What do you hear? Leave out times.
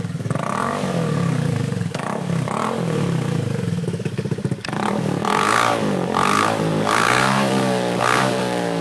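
Honda PCX 125 scooter's single-cylinder four-stroke engine running through an IXIL exhaust with its baffle removed. It idles.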